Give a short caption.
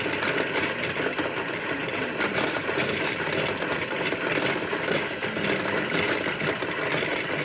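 Washmatic toy washing machine running, its small motor whirring steadily while the drum turns with a wooden Jenga block clattering inside.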